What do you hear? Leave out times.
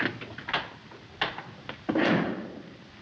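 Heavy riveted steel vault door being unlocked.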